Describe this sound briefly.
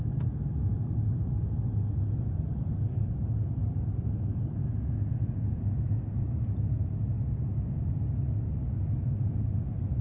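Steady low rumble of an Airbus A350-900's Rolls-Royce Trent XWB engines and the rushing air, heard inside the passenger cabin during the climb after takeoff.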